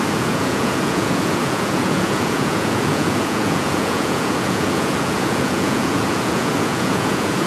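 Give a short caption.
Fast-flowing mountain river rushing over rocks: a steady, unbroken wash of water.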